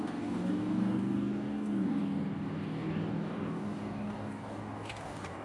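A motor vehicle's engine going by, growing louder and then dropping in pitch about two seconds in as it fades.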